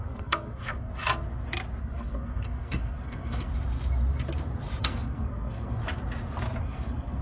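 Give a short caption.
Scattered light metallic clicks and clinks of hand tools and parts being handled around a car's engine.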